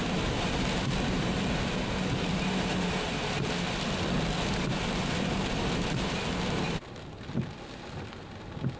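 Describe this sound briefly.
Storm wind gusting to about 50 mph with heavy rain, an even noise loud on the microphone. After a cut the rain is quieter.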